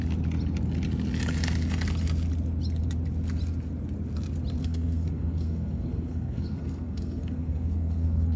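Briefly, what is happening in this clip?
A steady low engine hum runs throughout.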